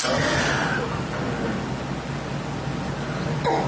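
Room tone of a lecture hall during a pause in the talk: a low steady hum under faint hiss, with the end of a spoken word right at the start and one brief short sound near the end.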